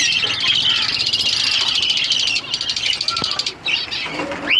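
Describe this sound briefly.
Small caged parrots chirping and chattering. It opens with a fast run of repeated high cheeps.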